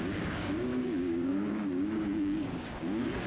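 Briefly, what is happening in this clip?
Onboard sound of a 250cc four-stroke motocross bike racing flat out.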